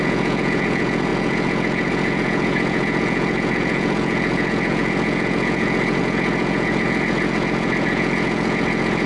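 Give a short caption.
Kenworth T800 semi truck being started: first a dash warning buzzer beeps in short high pulses with the ignition on.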